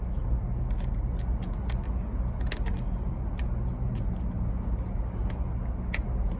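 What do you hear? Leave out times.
Small sharp clicks and ticks of metal ignition lock cylinder parts being handled and fitted together, as the retaining ring that holds the lock is put back.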